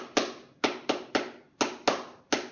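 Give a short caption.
One person clapping his hands in the set rhythm of a scout clap chant (tepuk): sharp single claps in groups of three, three, two and two.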